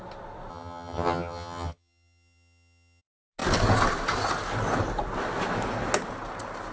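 Steady road noise with a sharp knock about half a second in, then a short stretch of silence. Then a bus crashes into a metal roadside fence: a loud sudden impact followed by a long scraping, rushing noise of snow and debris that slowly dies down.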